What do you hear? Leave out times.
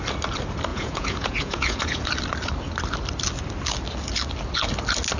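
Golden snub-nosed monkeys biting and chewing food, with scattered crunches and sharp clicks.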